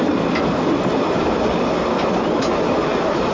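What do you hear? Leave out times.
Narrow-gauge steam train running along the track, wheels clicking over the rail joints.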